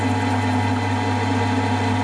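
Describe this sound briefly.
Milling machine running steadily as a 1/8-inch end mill cuts a slot through a casting.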